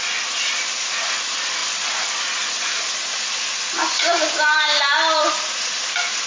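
Food sizzling on a gas stove, a steady hiss, while a spoon stirs a pot of sweetened corn. A voice comes in briefly past the middle.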